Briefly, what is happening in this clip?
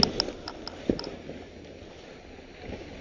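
Skis running over hard-packed snow with a camera mounted on the skier.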